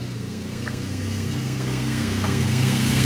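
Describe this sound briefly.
BMW R nineT's air/oil-cooled boxer twin engine running under way at a fairly steady pitch, with wind rush.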